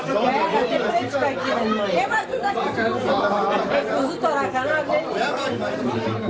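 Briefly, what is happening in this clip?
Several men talking over one another at a table: overlapping conversational chatter in a room.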